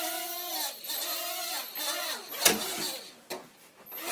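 Small toy quadcopter's motors and propellers whining, the pitch swelling up and falling back several times as the throttle is worked. There is a sharp knock about two and a half seconds in.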